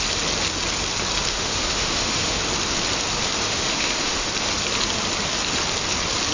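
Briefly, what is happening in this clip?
Heavy downpour: a steady hiss of rain falling on the wet road and puddles.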